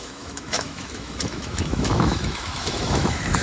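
Wind buffeting the phone's microphone, with a low uneven rumble and a few light clicks and knocks from handling.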